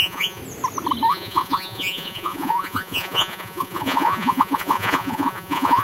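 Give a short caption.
A pheasant's short squeaky calls.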